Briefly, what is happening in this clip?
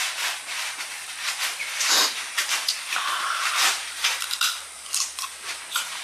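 Close-miked biting and chewing of a crisp peeled ambarella (kedondong) fruit: a string of sharp crunching clicks.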